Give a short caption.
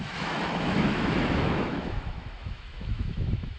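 Small sea waves crashing and washing up a sandy beach.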